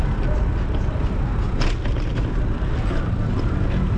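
Steady wind rumble and road noise from riding a bicycle through city traffic, with one brief sharp sound just under two seconds in.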